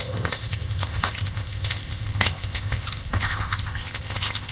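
Small fish frying in oil in a pan, crackling and spitting with scattered sharp pops, over a steady low hum. Near the end, a plastic ladle stirs a pot of soup.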